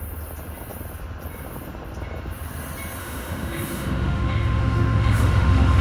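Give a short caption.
A CSX diesel freight locomotive approaches and passes close by, its engine rumble building to a loud peak.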